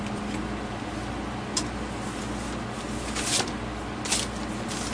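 A steady low hum with four short rustling, hissing handling noises, the longest about three and a half seconds in.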